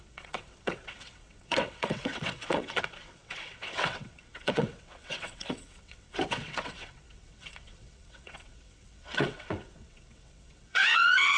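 Wooden knocks, thuds and scraping as things are handled and moved about. About ten and a half seconds in comes a woman's loud, high-pitched scream, the loudest sound here: a scream of fright.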